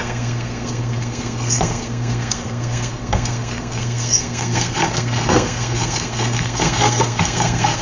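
A plastic spatula stirring thick cornmeal-and-flour bait paste in a plastic tub: irregular soft scrapes with a few light knocks against the tub, over a steady low hum.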